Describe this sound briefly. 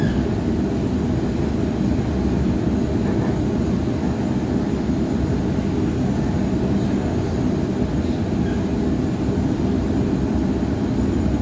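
Cabin noise inside a Waratah double-deck electric train running at speed: a steady low rumble of wheels on rail and running gear.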